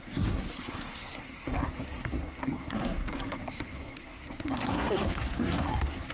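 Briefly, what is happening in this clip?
Camcorder being handled and pushed through dry brush and leaf litter into a den.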